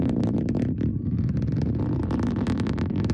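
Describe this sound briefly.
Delta IV Heavy rocket's RS-68A engines heard from a distance as it climbs after liftoff: a steady, heavy low rumble laced with dense crackling.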